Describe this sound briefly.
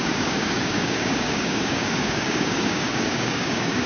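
Muddy flash-flood water rushing down a dry wash and tumbling over rocks, a loud, steady rush of churning water.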